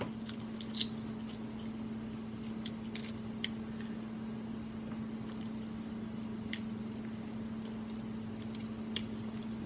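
Cooked crab leg shell cracked and picked apart by hand, slick with sauce: scattered sharp little cracks and wet squishes, with some chewing. A steady low hum runs underneath.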